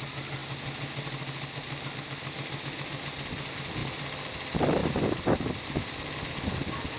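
Small model elbow engine running fast on compressed air at about 40 psi: a steady hiss of exhausting air over a rapid low hum. A short cluster of louder thumps comes about four and a half seconds in, which is the engine vibrating on the cover it stands on.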